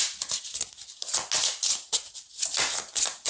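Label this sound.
playing cards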